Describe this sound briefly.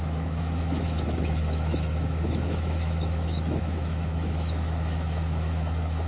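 Komatsu D51 bulldozer's diesel engine running steadily, its pitch dipping and rising again several times.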